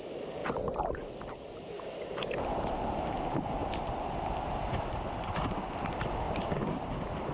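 Waterfall pouring into a rock pool, heard close up from water level, growing louder about two and a half seconds in as the camera moves into the falling spray. A few short splashes come in the first couple of seconds.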